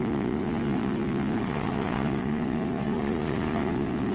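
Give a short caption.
Antonov An-2's nine-cylinder Shvetsov ASh-62 radial engine and propeller running on the ground, mostly steady.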